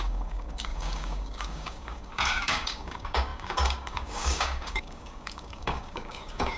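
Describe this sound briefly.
Eating utensils clinking and tapping against dishes at a table in scattered single taps.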